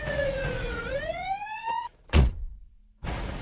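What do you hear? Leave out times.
Police car siren wailing: the pitch rises, falls slowly.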